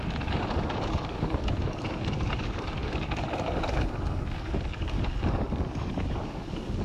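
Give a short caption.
Wind buffeting an action camera's microphone as a mountain bike rides a trail, with a steady low rumble from the ride.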